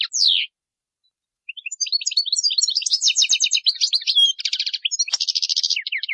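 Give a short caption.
European goldfinch singing: phrases of rapid, liquid twittering and trills separated by short pauses.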